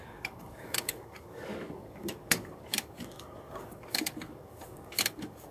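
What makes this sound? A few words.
hand tools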